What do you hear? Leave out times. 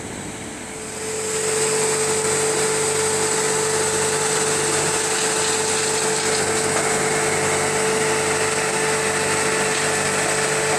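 Tow-behind wood chipper running steadily at full speed with a constant high whine, fed branches by an excavator grapple.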